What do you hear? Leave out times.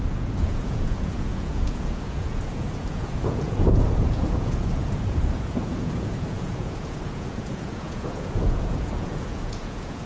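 Thunderstorm: steady rain with thunder.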